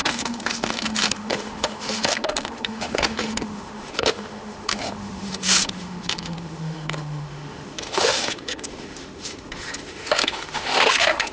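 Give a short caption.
Vintage cameras and small objects being handled and moved by hand.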